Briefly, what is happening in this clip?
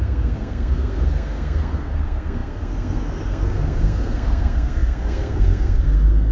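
Road traffic on a narrow town street: cars driving past, a steady low engine and tyre rumble.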